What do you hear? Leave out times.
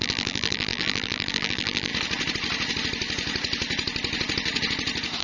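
Homemade engine-driven circular sawmill running steadily, its large blade ripping through a mahogany plank.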